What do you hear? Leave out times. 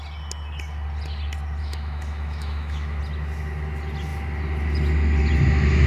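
Diesel semi truck with a flatbed trailer approaching along the road.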